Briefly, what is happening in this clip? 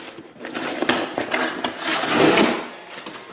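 Cardboard case and shrink-wrapped trading card boxes being handled.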